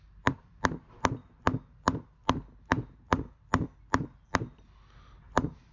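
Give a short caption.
Small hammer tapping a new sealed bearing into a motorcycle's rear sprocket drive hub, steel striking steel.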